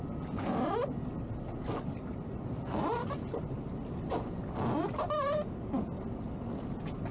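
Rubber fenders and tow lines squeaking and creaking between the towboat and the yacht tied alongside, as the two hulls work against each other: short sliding squeaks every second or so, the longest a wavering squeak about five and a half seconds in. A steady low engine rumble runs underneath.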